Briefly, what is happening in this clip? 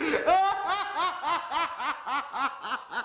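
A man laughing uncontrollably: a fast run of pitched ha-ha bursts.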